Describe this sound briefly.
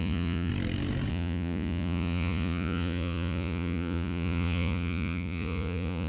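Four-wheeler (ATV) engine running hard and revving under load while doing donuts in mud.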